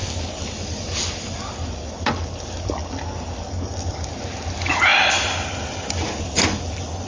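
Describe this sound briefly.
Clams roasting on a wire grill over charcoal, their juices sizzling and bubbling in the shells with a soft hiss.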